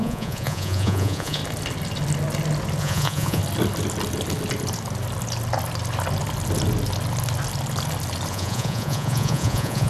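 Semolina and gram-flour (suji and besan) kababs deep-frying in hot ghee in a wok: a steady sizzle with scattered crackles as the kababs are slipped into the fat.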